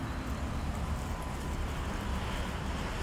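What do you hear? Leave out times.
Steady road traffic on a busy city avenue: cars passing.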